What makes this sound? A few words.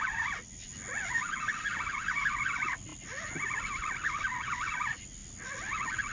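frog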